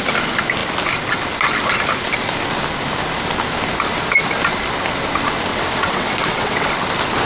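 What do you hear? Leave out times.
Dalgona being made: a wooden chopstick stirring and tapping in a small metal ladle and metal tools clinking, in scattered sharp clicks.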